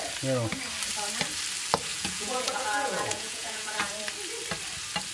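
Peeled quail eggs sautéing with ginger and chopped aromatics in oil in a frying pan: a steady sizzle, with a wooden spatula scraping and tapping against the pan as it stirs.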